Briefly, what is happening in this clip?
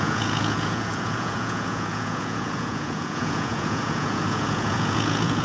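Mahindra Arjun 555 DI tractor's four-cylinder diesel engine running steadily while the tractor is driven along the road, heard from the driver's seat right beside the upright exhaust.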